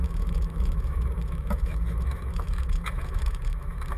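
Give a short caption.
Dog scooter rolling fast over a dirt track, picked up by a camera on its handlebars: a steady low rumble of the wheels and rig, with an occasional sharp knock.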